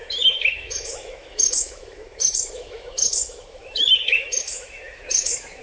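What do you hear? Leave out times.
Wild birds singing: a dense chorus of short, high chirps and whistled notes, many sweeping sharply in pitch, repeated in quick runs throughout, over a faint low steady hum.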